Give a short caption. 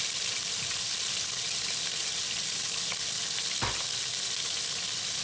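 Chunks of meat sizzling steadily as they sear and brown in hot fat in a pan.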